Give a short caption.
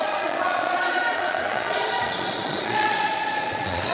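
Basketball game in play in a large gym: the ball bouncing on the hardwood court amid indistinct voices of players and spectators, all echoing in the hall.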